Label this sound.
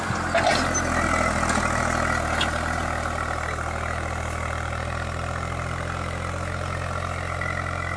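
tractor engine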